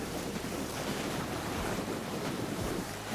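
Choppy sea waves washing and splashing against the rock jetty, with wind buffeting the microphone in a steady low rumble.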